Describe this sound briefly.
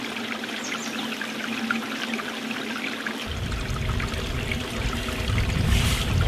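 Steady running water, a stream trickling and splashing.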